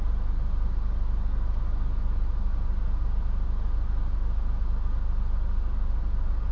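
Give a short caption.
Scania S450 truck's 13-litre straight-six diesel idling, heard inside the cab as a steady low rumble.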